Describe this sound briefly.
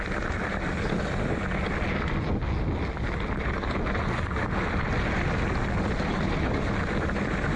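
Steady rushing noise of wind on the microphone, with a faint low hum underneath.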